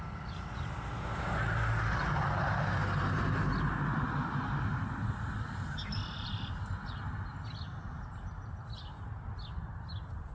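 Short, high bird chirps scattered throughout, over a passing vehicle whose noise swells in about one and a half seconds in and fades away a few seconds later.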